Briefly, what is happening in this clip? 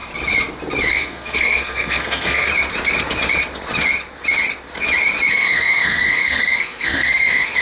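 Toyota FJ40 Land Cruiser engine running with a loud, wavering high squeal from the front of the engine.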